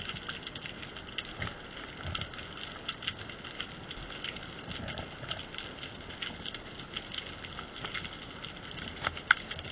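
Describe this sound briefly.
Underwater sound of a rocky reef heard through a camera housing: a steady hiss full of constant, irregular crackling clicks, the typical crackle of snapping shrimp on a Mediterranean reef.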